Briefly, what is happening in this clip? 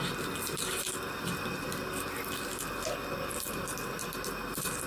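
Irregular light drips and ticks of water into a wok of water, about a dozen.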